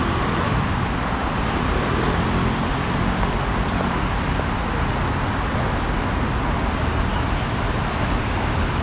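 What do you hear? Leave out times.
Steady road traffic on a busy city street: a continuous low hum of passing cars and other vehicles.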